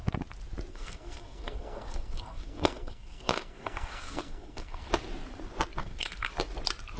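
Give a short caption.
A person biting and chewing lumps of matcha shaved ice, close to the microphone: a steady run of sharp, crisp crunches.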